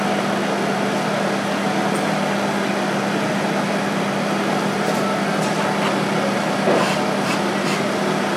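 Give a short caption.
Steady background hum with a constant low drone and hiss, as of room ventilation or electrical equipment. Over it, a palette knife working thick oil paint on a stretched canvas gives three short clicks.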